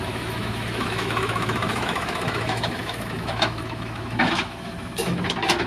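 Diesel engines running steadily as a JCB 3DX backhoe loader works its bucket, dumping soil into a tractor trolley, with a few short knocks and thuds from about halfway through.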